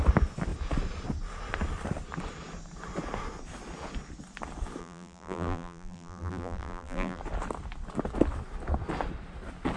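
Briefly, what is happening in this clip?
Footsteps of a hiker walking along a dry dirt trail: a steady run of soft scuffs and crunches, one after another.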